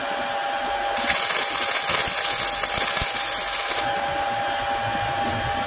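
Electric arc welding on steel: the arc's crackling hiss runs until just after the start, stops for about a second, then runs again for about three seconds and stops.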